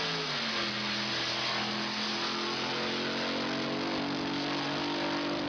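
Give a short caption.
Drag boat engine running hard at high revs.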